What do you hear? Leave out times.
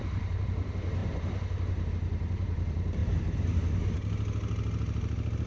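Honda Africa Twin's parallel-twin engine running steadily at low town speed, heard from on the bike, with a steady low engine note.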